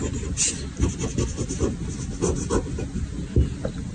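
Pen writing on paper by hand: faint, irregular scratching strokes, with one sharper tick about three and a half seconds in.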